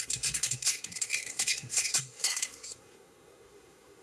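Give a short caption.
Wire whisk stirring hot milk with sugar and gelatine powder in a glass bowl, the wires swishing through the liquid and clicking rapidly against the glass.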